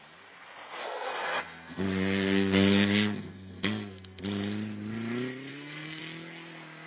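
Ford Fiesta rally car's engine pulling hard as the car comes through the corner, with brief breaks in the engine note about three to four seconds in, then the note slowly falling as it drives off. The sound cuts off suddenly at the end.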